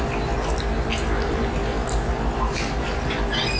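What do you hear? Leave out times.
Close-up eating sounds of people chewing lechon kawali in coconut milk with rice: scattered wet mouth clicks and smacks over a steady low hum.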